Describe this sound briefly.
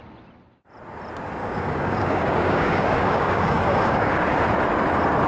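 Boeing B-29 Superfortress's four radial engines running at power, a steady drone with a low engine hum.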